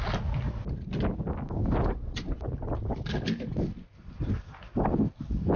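Refuelling and windscreen-washing handling noises at a van: a run of irregular short swishing and scraping strokes, two or three a second, over a low rumble of wind on the microphone.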